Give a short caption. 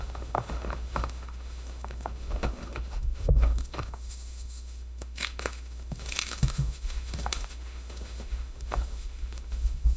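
Soft blocks of dyed gym chalk squeezed, rubbed and crumbled between the fingers: irregular dry crunches and crumbling, with a steady low hum underneath.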